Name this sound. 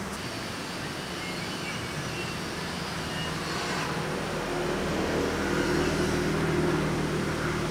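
vehicle engine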